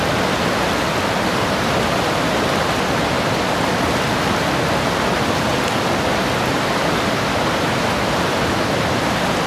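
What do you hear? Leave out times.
Fast-flowing river water rushing steadily past the bank, an even noise that does not change.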